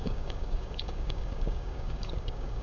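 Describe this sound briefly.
Close-miked biting and chewing of a crisp-shell ice cream bar: the hard coating cracks and crunches.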